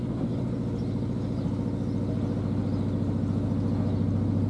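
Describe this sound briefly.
Narrowboat's inboard diesel engine running steadily at slow cruising speed, a constant low hum.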